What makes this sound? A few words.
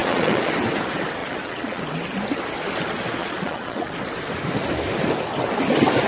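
ocean waves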